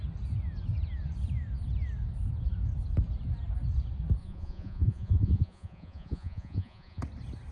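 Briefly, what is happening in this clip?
Volleyball play: a few sharp knocks of the ball being struck.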